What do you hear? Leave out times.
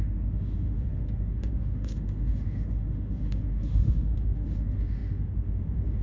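A steady low rumble, with faint short noises from a sleeping beagle that is dreaming scattered through it.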